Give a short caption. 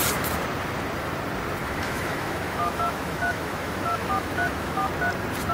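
Mobile phone keypad tones as a number is dialed.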